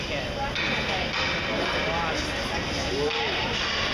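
Ice rink ambience: indistinct, echoing voices of children and spectators under a steady hiss, broken by several short scraping hisses.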